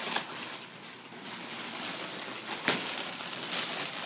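Plastic shrink-wrap on a toy package crinkling as a child's hands grip and pull at it, with a few sharp crackles, the loudest about three seconds in.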